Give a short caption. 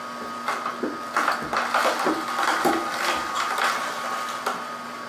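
Horizontal masticating juicer running with a steady motor hum as its auger crushes carrots, with irregular cracks and crunches as the pieces are pressed down the chute.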